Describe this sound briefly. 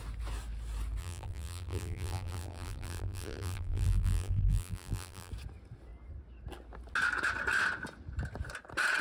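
Sawdust brushed off the sawn face of a large oak stump by gloved hands, a run of soft rubbing scrapes.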